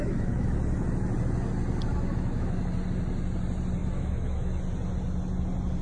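Steady low rumble with a constant hum aboard the cruise ship Navigator of the Seas as she steams out to sea.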